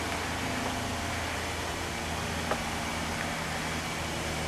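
A steady low mechanical hum over a faint, even hiss, with no distinct events.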